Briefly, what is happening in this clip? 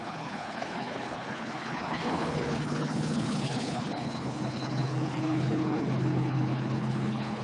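City transit bus engine pulling away, its pitch rising and falling as it accelerates through the gears.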